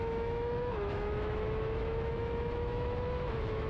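BMW M 1000 RR sport bike's inline-four with an aftermarket exhaust, heard onboard under hard acceleration: the engine note climbs steadily and drops abruptly twice as it shifts up. Heavy wind rumble on the bike-mounted microphone runs underneath.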